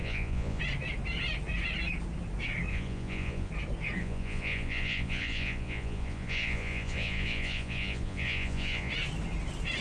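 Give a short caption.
Birds chirping in short, irregular bursts throughout, over a steady low hum.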